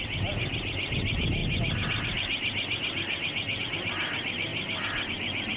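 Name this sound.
wind turbine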